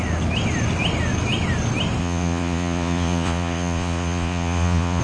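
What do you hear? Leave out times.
Floodwater spilling over a canal wall in a steady rushing hiss.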